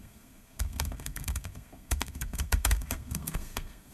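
Typing on a computer keyboard: a rapid, uneven run of keystrokes in short bursts, with a brief pause just after the start.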